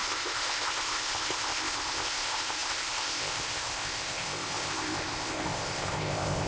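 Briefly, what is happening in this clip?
A steady rushing hiss like running water.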